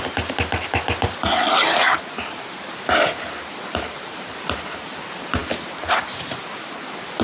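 Apple Pencil tip on an iPad's paper-like matte screen protector: a quick run of taps about six a second as it writes, a short scratchy stroke about one and a half seconds in, then single taps every second or so as items on the page are selected and moved.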